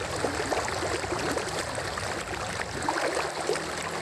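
Flowing river water babbling steadily: an even hiss dotted with many small trickling splashes.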